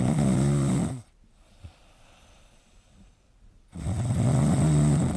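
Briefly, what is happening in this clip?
A sleeping kitten snoring: two long, low snores.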